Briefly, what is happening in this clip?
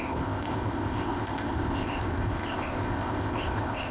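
Light, scattered clicks and scrapes of a screwdriver working the terminal screws of a water-heater wall switch as a wire is fastened in.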